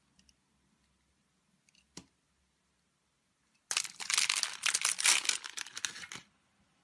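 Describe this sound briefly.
A small blade cutting into a hard block of layered soap.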